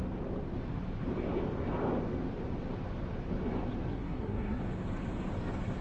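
Low, steady engine rumble that swells briefly about two seconds in.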